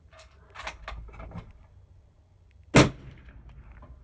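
A single suppressed rifle shot from a 22-250 bolt-action rifle fitted with a Thunder Beast Ultra 5 suppressor, about three seconds in, with a sharp crack and a short tail. A few light clicks come before it.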